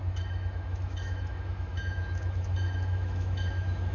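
MBTA commuter rail diesel locomotive approaching from a distance, a steady low rumble. Short high notes come and go over it.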